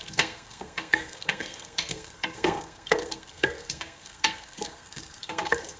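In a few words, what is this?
stirring pan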